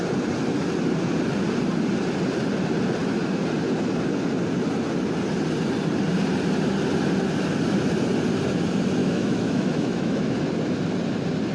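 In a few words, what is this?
steam train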